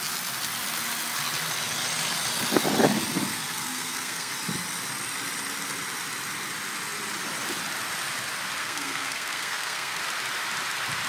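HO-scale model freight train running past on its track: a steady rolling hiss of the wheels on the rails, with a short louder clatter about two and a half seconds in.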